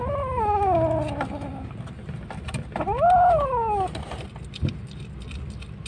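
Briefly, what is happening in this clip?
Kitten giving two angry growling cries while guarding a piece of chicken in its mouth: the first long and falling.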